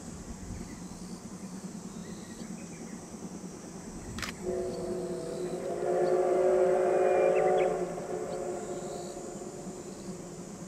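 C57 steam locomotive's whistle sounding once for about four seconds, a steady chord of several tones starting about four and a half seconds in, just after a sharp click.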